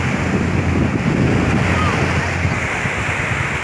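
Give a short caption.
Sea surf washing on a sandy beach, a steady rushing hiss, with wind buffeting the microphone as a low rumble.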